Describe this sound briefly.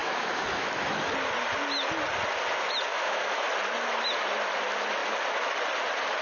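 Shallow river rushing and rippling over stones in a steady wash of water noise.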